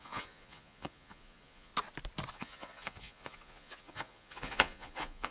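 Stiff clear plastic blister packaging crackling and clicking as it is handled and turned over in the hands. The clicks come scattered and irregular, with louder clusters about one and a half seconds in and near the end.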